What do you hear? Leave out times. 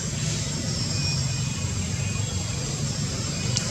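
A steady low rumble.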